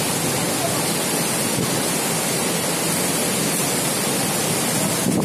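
Steady rushing noise of cyclone wind and heavy rain, with a louder gust near the end.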